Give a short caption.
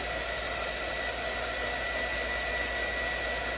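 Handheld electric dryer blowing steadily, drying wet watercolour paint, with a thin high whine held on top of the rush of air.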